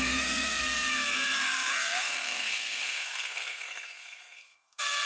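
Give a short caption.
Handheld electric drill boring into a bicycle frame's down tube, the bit squealing with a pitch that rises and falls; the drilling stops and restarts a few times.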